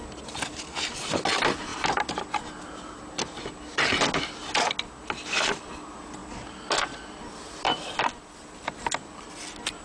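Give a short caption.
Irregular metallic clicks and clunks from the cast-iron hand-crank wheel and loose parts of a Willcox & Gibbs sewing machine being handled on a wooden base, some single and some in quick clusters, over a faint steady hum.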